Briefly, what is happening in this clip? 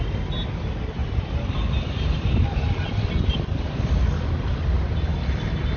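City background noise: a steady low rumble of wind on the microphone mixed with distant road traffic, with faint high tones coming and going.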